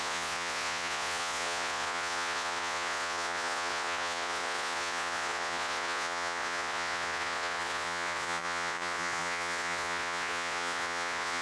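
A large crowd applauding steadily, dense clapping with no break.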